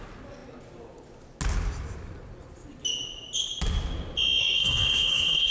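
A basketball bouncing on a wooden gym floor, three heavy thuds that echo in the hall. In the second half come short high chirps and then a steady high whistle held for about two seconds, like a referee's whistle.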